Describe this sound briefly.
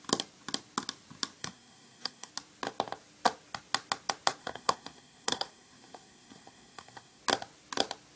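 Long fingernails tapping and clicking on a smartphone's hard glossy screen and case, in quick irregular runs.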